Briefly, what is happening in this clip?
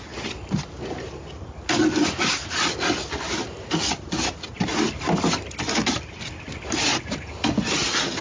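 Irregular scraping and rubbing against wood.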